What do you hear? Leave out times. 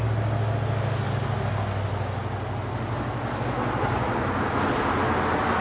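Road traffic.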